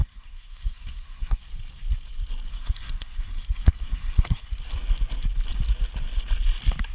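Mountain bike rattling and knocking as it rolls down a rough dirt trail, with irregular sharp knocks as the wheels hit bumps and roots, over a low rumble of wind and vibration on the camera's microphone.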